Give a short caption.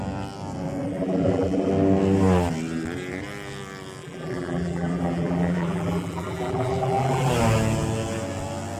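Racing motorcycles lapping the circuit, several passing one after another, their engines revving high and shifting through the gears. The pitch rises and falls as each goes by.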